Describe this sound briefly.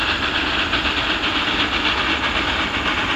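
Steam locomotive whistle blowing a long, loud chord of several tones.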